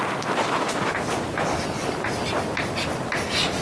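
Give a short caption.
Chalk writing on a blackboard: faint, irregular taps and light scratches as the words are written out.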